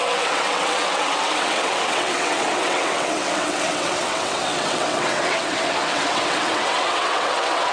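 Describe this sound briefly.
A field of 360 winged sprint cars racing on a dirt oval, their V8 engines running loud and continuous as the pack circulates, many engine pitches rising and falling over one another.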